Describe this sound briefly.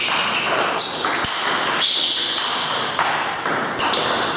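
Table tennis rally: the celluloid ball clicks off the rubber bats and bounces on the table in quick succession, with sneakers squeaking on the parquet floor.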